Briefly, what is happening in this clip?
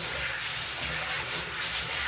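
Kitchen faucet running into a stainless steel bowl of soaked soybeans while a hand swishes the beans around in the water, rinsing them.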